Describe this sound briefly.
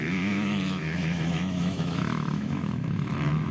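Motocross dirt bike engines revving up and down as they race around the track, the pitch rising and falling without a break.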